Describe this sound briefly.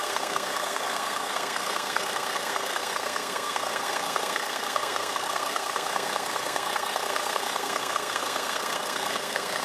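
A large highway coach's 13-litre straight-six turbodiesel idling steadily, heard close at the open engine bay, with a steady high whine over the engine note.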